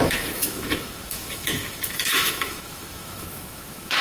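Small metal clicks and taps from a small screwdriver working on a little metal part from a disassembled electric motor, with a sharp click at the start and a brief cluster of ticks about two seconds in. A short scraping rustle follows near the end.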